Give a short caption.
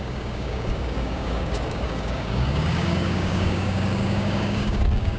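Duramax turbo-diesel engine in a Humvee, heard inside the cab at highway speed over steady wind and road noise.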